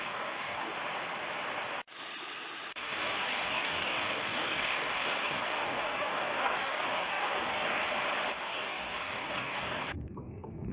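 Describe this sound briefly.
Forest stream rushing over stones and shallow riffles, a steady even rushing noise.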